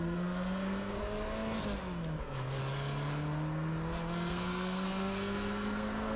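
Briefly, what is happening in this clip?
Toyota AE86 with a SACLAM exhaust accelerating at full throttle, heard from inside the cabin with the windows open.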